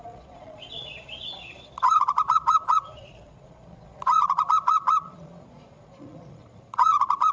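Zebra dove cooing: three quick bursts of rapid, staccato rolling notes, about six to a burst, each burst lasting about a second.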